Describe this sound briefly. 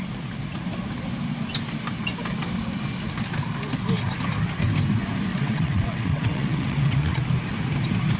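Riding on a 7¼-inch gauge miniature railway train: the carriages' wheels rumble on the rails and the locomotive's engine runs.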